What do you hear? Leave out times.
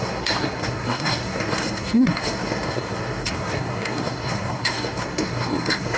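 Close-miked crunching and chewing of crispy breaded fried chicken wings: scattered short crisp crunches and wet mouth sounds.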